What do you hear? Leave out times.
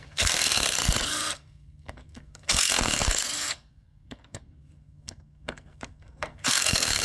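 Cordless impact wrench zipping cylinder head bolts out of a flathead V8.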